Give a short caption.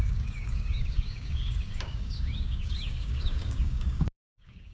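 Songbirds chirping and singing, many quick rising and falling calls over a low steady rumble.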